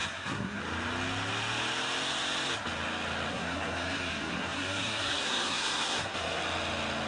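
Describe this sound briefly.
A 2014 GMC Sierra pickup doing a burnout: the engine revs hard, its pitch rising and falling several times, over the hiss of the spinning rear tyres.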